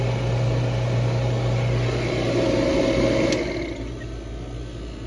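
Refrigerant recovery machine running with a steady hum while recovering the last refrigerant from the coil and line set, then a click about three and a half seconds in as it is shut off, after which the noise drops to a lower steady hum.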